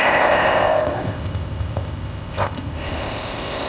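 A woman's audible exhale, a sigh, at the start, fading away over about a second, followed by a quieter breath near the end.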